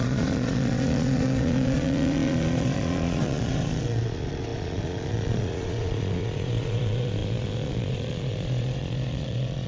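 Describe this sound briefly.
Small gasoline engine of lawn-care equipment running steadily at high speed with an even, unbroken drone.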